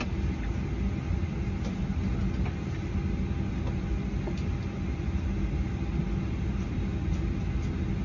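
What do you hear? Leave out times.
Steady low rumble inside the cabin of a Boeing 737-800 taxiing on the ground, its CFM56 engines at idle, with a few faint clicks.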